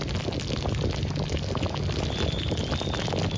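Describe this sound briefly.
Thick milk and rice-flour dudh pitha simmering in a kadhai, a steady bubbling with many small pops as the cooked, thickened mixture boils.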